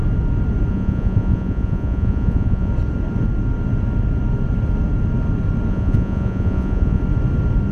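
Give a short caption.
Cabin noise of an Airbus A350-900 taxiing: a steady low rumble with a thin, even whine above it.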